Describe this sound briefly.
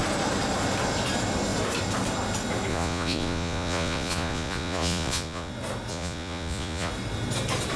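Kitchen knife slicing lemongrass on a wooden chopping board: irregular sharp taps of the blade on the board, over a steady low hum.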